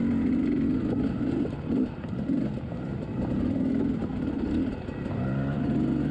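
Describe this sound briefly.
Two-stroke engine of a 2023 Sherco 250 SE Factory dirt bike, picked up on the rider's helmet camera, revving up and down as the bike climbs over rock ledges at low speed.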